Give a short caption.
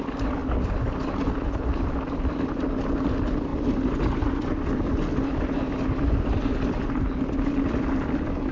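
Turbo Levo electric mountain bike rolling fast downhill on a dirt and gravel trail: knobby tyres give a steady droning rumble, with many small clicks and rattles from stones and the bike over the rough ground.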